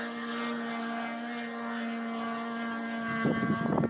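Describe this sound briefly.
Snowmobile engine running at a steady, unchanging pitch.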